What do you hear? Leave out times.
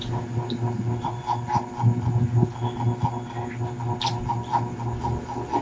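Eating sounds: crispy fried chicken being chewed and pulled apart by hand, with scattered small crackles and clicks over a steady low hum.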